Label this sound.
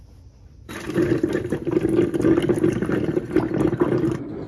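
coffee maker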